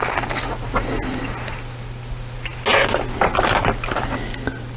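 Small clicks and taps of hands handling small hardware and tools at a workbench, such as picking a tiny screw from a plastic parts container. One sharper click about two and a half seconds in, followed by a few lighter ticks.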